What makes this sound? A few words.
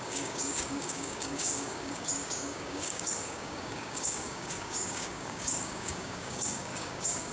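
bird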